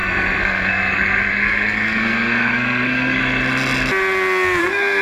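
Sport motorcycle engine heard from the bike itself, running at low speed with its pitch slowly rising as it pulls away. About four seconds in the engine note changes abruptly to a higher, stronger tone.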